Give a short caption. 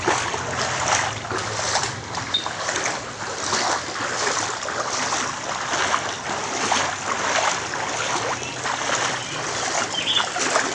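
Floodwater sloshing and splashing as someone wades through it, in an uneven walking rhythm of repeated surges.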